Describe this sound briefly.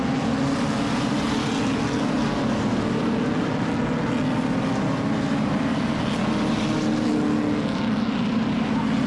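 A pack of stock cars racing on a short oval track, their engines running loud and without a break. The engine note keeps rising and falling as the cars accelerate off the turns and pass by.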